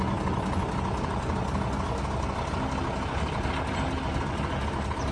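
Heavy truck engine running at a steady idle, a low even rumble that starts and stops abruptly.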